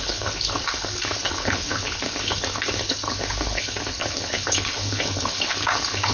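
Hot oil sizzling and crackling steadily as pieces of yogurt dough deep-fry in a frying pan, with a few louder pops near the end.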